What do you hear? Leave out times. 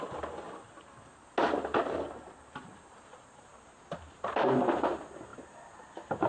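Hammer blows on a bamboo frame joint, sharp wooden knocks. A few single blows come first.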